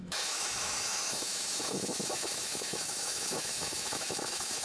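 Oxy-fuel cutting torch hissing steadily as it cuts through 16 mm steel plate. The hiss starts suddenly just after the start, with faint irregular pops mixed in from about two seconds in.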